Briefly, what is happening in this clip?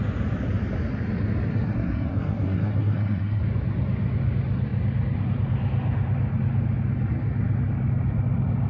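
Low, steady rumble of approaching Union Pacific diesel locomotives, growing slightly louder.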